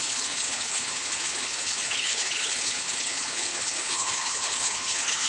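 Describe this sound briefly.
Steady rush of a small stream flowing, with a few faint bird chirps.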